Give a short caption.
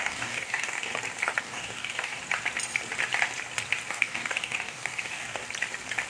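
Batter-coated shrimp deep-frying in a pan of hot oil.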